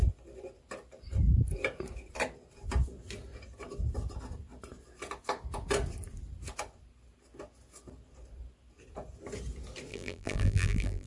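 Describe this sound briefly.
Hands working a furnace draft inducer blower motor into place in its housing: irregular rubbing and scraping with short clicks and knocks of metal and plastic parts.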